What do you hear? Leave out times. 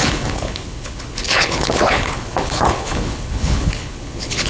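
A hardcover picture book being opened and its pages handled: the cover and paper pages rustle in a few short bursts, with soft taps and crackles.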